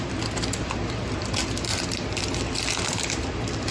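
Foil wrapper of a basketball trading-card pack crinkling and tearing as it is pulled open by hand, a scattered run of small sharp crackles.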